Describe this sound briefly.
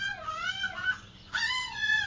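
Puppy crying and whining in high, wavering cries.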